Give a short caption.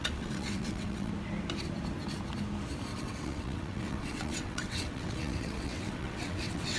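Metal spatula scraping and tapping on a stainless-steel ice-cream cold plate, working a frozen layer of ice cream.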